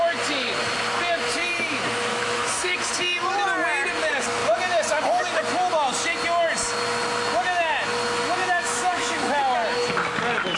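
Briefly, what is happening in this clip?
Two vacuum cleaners, a Shark Rotator Lift-Away and a competing upright, running at full suction with a steady high whine.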